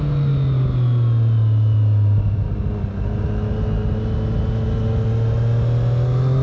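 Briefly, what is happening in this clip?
Triumph Street Triple S 660's three-cylinder engine under way, heard from the rider's seat. Its pitch climbs as it accelerates and drops away as it slows, with quick steps in pitch at gear changes, under a steady rush of wind noise.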